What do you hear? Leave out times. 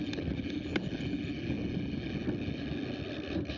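Riding noise of a mountain bike on a dirt singletrack picked up by a bike- or rider-mounted action camera: steady rumble and rattle with wind on the microphone, broken by a few sharp knocks from bumps.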